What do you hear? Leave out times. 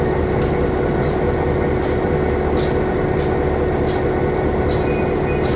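EMD GP9 diesel locomotive with its 16-cylinder 567 two-stroke engine running, heard from the cab: a steady drone with a sustained whine over a low rumble.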